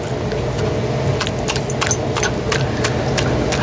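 A dog chewing and smacking its mouth on a sticky piece of bread, heard as a string of irregular sharp clicks, over a steady low background hum.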